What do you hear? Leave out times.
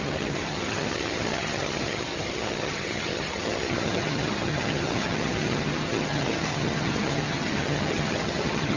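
Steady rushing background noise.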